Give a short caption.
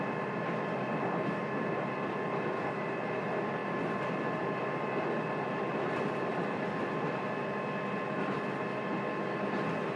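Interior running sound of the KiHa 200 diesel railcar, heard from the seat above its underfloor diesel engine with the windows closed: a steady engine and wheel hum with a few constant high whining tones and occasional faint clicks.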